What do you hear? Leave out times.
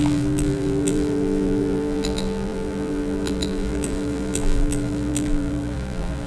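Computer mouse clicking: about a dozen short, sharp clicks at irregular intervals, some in quick pairs, as lines are drawn with the SketchUp pencil tool. A steady low hum runs underneath.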